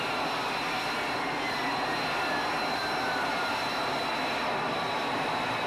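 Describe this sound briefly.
F-35B's Pratt & Whitney F135 jet engine and lift fan running loud and steady as the jet hovers and descends for a vertical landing.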